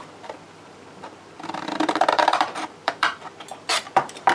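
Small craft snips cutting through folded cardstock: a dense run of crisp snipping and paper crackle lasting about a second, followed by a few separate sharp clicks near the end.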